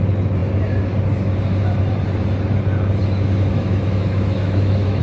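Steady low hum with a constant hiss of background noise, unchanging throughout.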